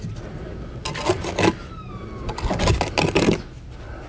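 Gritty scraping and clicking of a veneer stone being shimmied and pressed into its mortar bed against the scratch coat, in two short spells, with a brief falling squeak between them and a few clicks near the end.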